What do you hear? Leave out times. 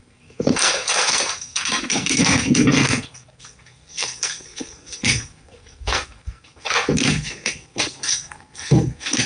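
Gypsum board being cut and handled by hand.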